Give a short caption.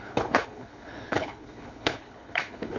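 Hard plastic cases being handled on a desk: a string of separate clicks and knocks as a case is moved and its lid opened.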